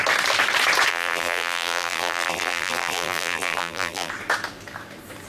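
Audience applauding. The applause breaks out all at once, stays loud for about four seconds, then dies away into a few last scattered claps.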